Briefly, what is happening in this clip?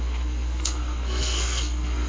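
A man eating fried chicken with his hands: scattered wet mouth clicks and smacks.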